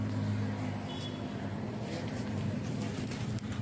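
A motor vehicle engine running steadily close by, a low hum that eases after about a second, amid street traffic noise.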